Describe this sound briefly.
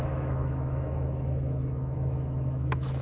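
Bass boat's motor running with a steady low hum.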